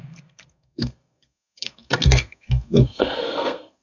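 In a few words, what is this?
gunshot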